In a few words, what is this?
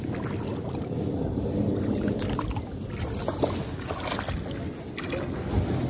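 engine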